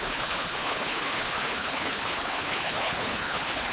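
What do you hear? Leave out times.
Steady rain falling, a dense even hiss.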